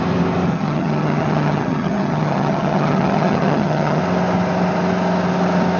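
Kubota compact tractor's diesel engine running steadily under load, driving a tractor-mounted snow blower that is throwing snow; a constant, even engine tone over a broad rushing noise.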